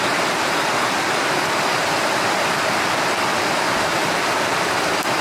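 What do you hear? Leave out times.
Wood campfire burning under a Nanbu cast-iron pot of simmering pork-miso soup: a steady, even hiss.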